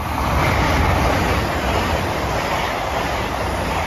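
Great Western Railway Class 802 train passing through the station at speed without stopping: a loud rush of wheels on rail and air with a low rumble underneath. It swells to its loudest about a second in, then holds steady as the carriages go by.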